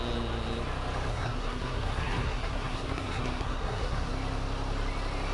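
Farmtrac 555 DT tractor's diesel engine running steadily, heard from inside the cab while it pulls a harrow across ploughed ground.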